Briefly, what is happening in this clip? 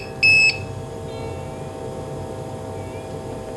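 APC online UPS alarm beeping four short times in quick succession, one steady high pitch, the alert pattern the UPS gives while running on battery. A steady electrical hum runs underneath.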